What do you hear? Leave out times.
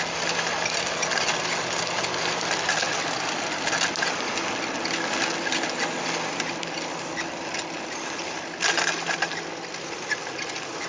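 Bicycle being ridden on an asphalt path: a steady rattle of the bike and its tyres with a noisy hiss and scattered clicks, broken by a few sharp knocks.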